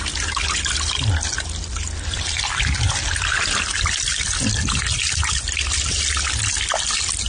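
Water trickling and dripping with small splashes as a mesh fish trap is handled in a shallow stream, over a steady low rumble.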